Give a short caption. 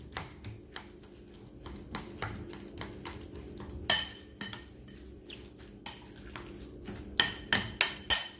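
Metal utensil clinking against a glass mixing bowl while stirring a mash of crushed tofu and egg.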